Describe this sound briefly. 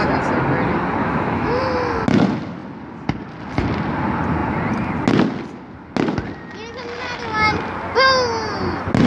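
Fireworks display.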